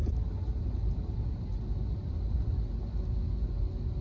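Steady low rumble inside an Airbus A320's cabin as the airliner taxis, engines at idle, with a faint steady whine over it.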